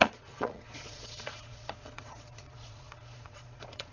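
Sheets of thick patterned paper handled and laid onto a plastic paper trimmer: a sharp tap shortly after the start, then soft rustling and a few light knocks as the stack is lined up.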